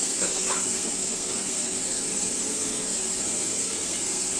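Diced ridge gourd sizzling steadily in hot oil in a kadai, an even hiss with no break.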